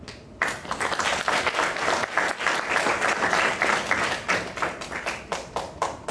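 Audience applauding, breaking out suddenly about half a second in and thinning to scattered single claps near the end.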